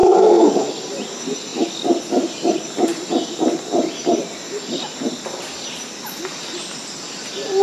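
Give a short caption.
Recorded wildlife soundscape.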